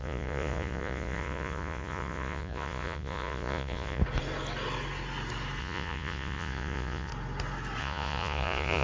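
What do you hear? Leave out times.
Hydro-jetting drain cleaner running, its pump giving a steady hum while the high-pressure jet sprays inside a blocked floor-trap drain.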